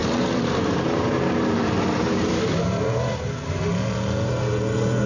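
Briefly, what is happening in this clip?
Ford diesel engine of a mega mud truck running under load as it drives through mud.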